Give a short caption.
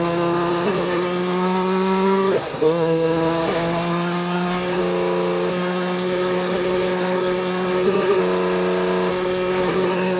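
Honda CBX1000's air-cooled inline-six running loud through an aftermarket Marving exhaust under way.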